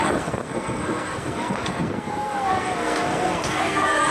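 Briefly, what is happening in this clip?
High, wavering voices of riders calling out over the steady rushing noise of a moving amusement park ride.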